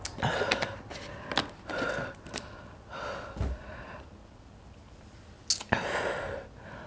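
A woman breathing out in loud, breathy hisses and gasps, several in a row with short gaps, as her mouth burns from very hot chicken wings. A few sharp clicks come between the breaths, the loudest about five and a half seconds in.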